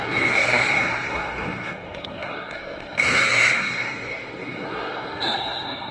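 Referee's whistle blown in two short blasts about three seconds apart, over a basketball bouncing on a gym floor and spectators' voices.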